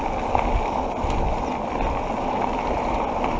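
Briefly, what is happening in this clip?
Wind buffeting the microphone of a handlebar-mounted action camera, mixed with the rumble and light rattle of mountain bike tyres rolling on a dirt road.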